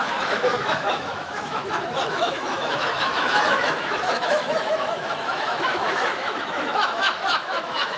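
Many people laughing and chattering at once, a steady wash of laughter with scattered sharp snickers and cackles.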